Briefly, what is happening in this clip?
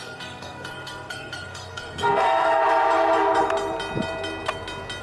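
Horn of VIA Rail F40PH-3 diesel locomotives sounding as the train approaches.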